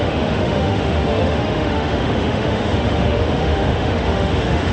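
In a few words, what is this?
traffic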